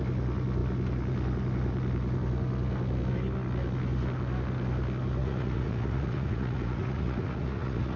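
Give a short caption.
Beechcraft Baron's twin piston engines and propellers running at low power, heard from inside the cabin.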